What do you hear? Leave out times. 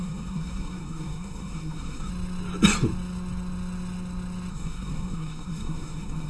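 Steady low electrical hum on a headset microphone's recording.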